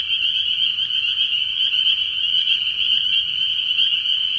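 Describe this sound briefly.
A dense chorus of spring peepers: a steady, unbroken mass of high-pitched overlapping peeps. Other tree frogs call more faintly and lower beneath them.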